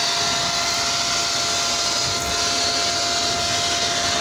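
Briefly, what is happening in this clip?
Upright vacuum cleaner running steadily with a constant whine, its hose wand sucking up dust from a tile floor. A few faint clicks are heard along the way.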